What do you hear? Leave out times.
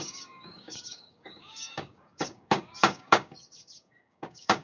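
Sharp hammer knocks on wood, some single and some in quick runs of three or four, with a bird chirping between them.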